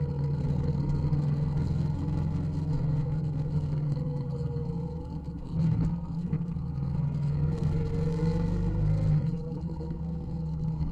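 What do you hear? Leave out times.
Motorcycle engine running under way on a dirt road.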